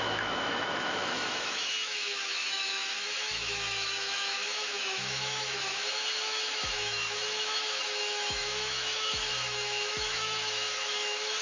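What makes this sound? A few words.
belt sander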